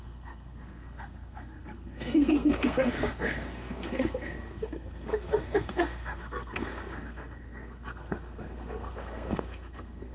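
Rottweiler puppy panting close to the microphone in quick, rapid breaths. It starts about one and a half seconds in, loudest at first, then comes in shorter spells.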